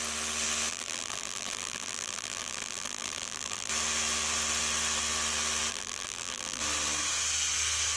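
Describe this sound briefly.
Cordless hammer drill boring into a concrete ceiling to make holes for wall plugs that will hold a ventilation distribution box.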